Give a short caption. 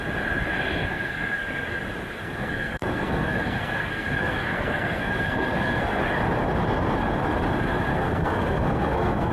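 Mitsubishi F-2 fighter's turbofan jet engine running on the ground, a steady high whine.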